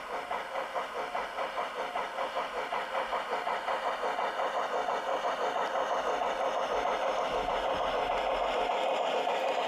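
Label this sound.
model steam locomotive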